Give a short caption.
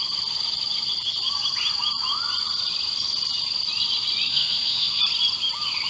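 Tropical forest morning ambience: a steady high-pitched insect drone under many short bird calls and chirps.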